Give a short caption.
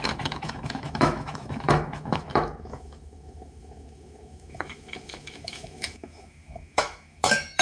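Stainless-steel manual milk frother being pumped: the plunger is worked up and down in the milk, giving rapid metallic clinks in several runs with pauses between.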